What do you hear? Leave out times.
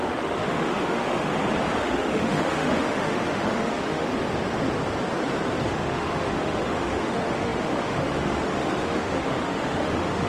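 Loud, steady rush of white-water rapids churning around an open canoe, with no letup.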